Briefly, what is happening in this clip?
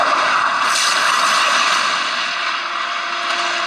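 The aftermath of the shark exploding, from the film soundtrack: a rushing spray of water and debris splashing back into the sea.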